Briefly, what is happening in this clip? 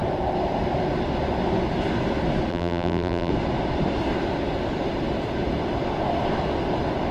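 Electric commuter train running at speed, heard from inside the carriage as a steady rumble.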